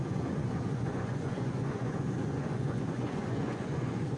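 Heritage electric tram running along its track, a steady low rumble of wheels on rails and running gear heard from on board.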